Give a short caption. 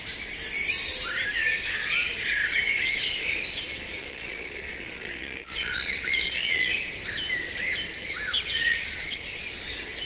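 Many small songbirds chirping and singing together over a faint steady hiss.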